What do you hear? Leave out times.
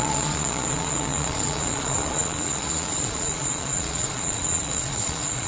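Crickets chirping steadily in night ambience, with a faint low steady drone underneath.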